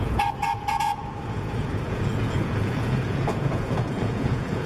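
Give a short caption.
Vintage 1920s BMT subway train running on elevated track, growing louder as it approaches and passes close by with a steady rumble of wheels on rail.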